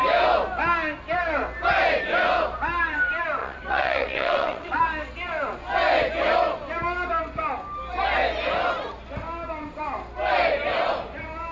Cries of protest, Binaural recordings, Sony PCM D50 + Soundman OKM II